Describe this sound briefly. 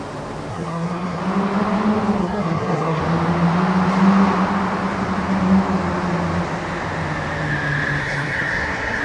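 Cars passing along a city street at night, several in turn, their engine pitch rising and falling.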